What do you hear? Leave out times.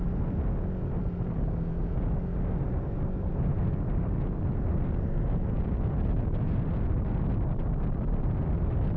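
Steady drone of a moving vehicle's engine mixed with wind noise on the microphone. It holds constant, with no rev changes or breaks.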